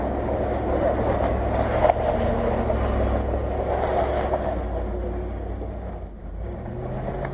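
Land Rover Discovery's engine running under load as the off-roader pulls through mud, with one sharp knock about two seconds in; the engine fades as it drives off, about six seconds in.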